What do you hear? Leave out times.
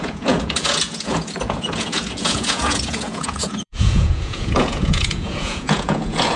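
Irregular metallic clinks, taps and knocks of hand work on the bay window.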